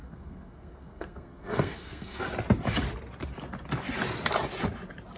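Cardboard box being handled on a desk: quiet for about two seconds, then scattered scrapes and light knocks as it is turned over and handled, with fingers working at its pull tab near the end.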